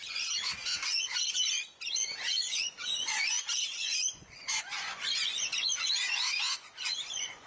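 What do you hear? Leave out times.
A flock of rainbow and scaly-breasted lorikeets screeching and chattering without pause, many high calls overlapping, with a couple of brief lulls.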